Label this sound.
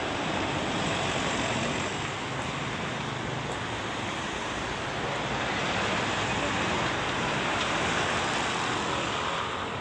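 street noise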